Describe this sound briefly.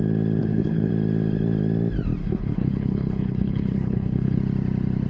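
Motorcycle engine heard from onboard at low speed.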